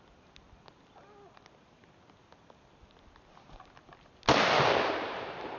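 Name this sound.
rifle shot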